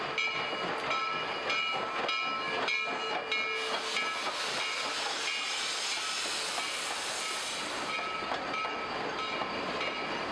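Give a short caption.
Steam locomotive arriving at a station.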